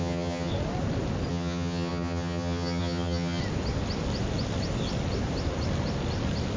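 Outdoor woodland ambience at dawn: a steady low rumble under a steady high hiss, with faint scattered chirps. About two and a half seconds in, a fast, regular series of high chirping ticks starts, about four a second, and keeps going.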